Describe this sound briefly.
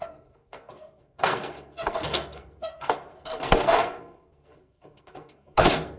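A GE dryer's drive motor and blower wheel pushed and worked into the plastic blower housing: several scraping, knocking handling sounds.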